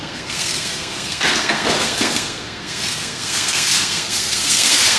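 Plastic bags rustling and crinkling in irregular bursts as food is pulled out of a freezer and bagged for the trash, loudest about five seconds in.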